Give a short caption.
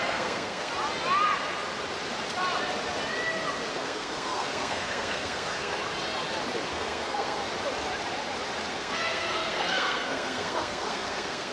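Swimmers splashing through a race in an indoor pool, a steady wash of water noise, with spectators' shouts rising above it several times.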